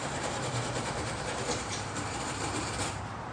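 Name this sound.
wire brush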